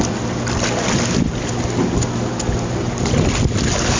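Water splashing at the surface as tarpon strike at thrown shrimp, with several short splashes, the largest about three and a half seconds in. Wind buffets the microphone over a steady low hum.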